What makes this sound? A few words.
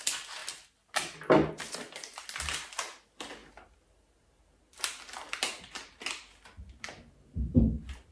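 snack wrapper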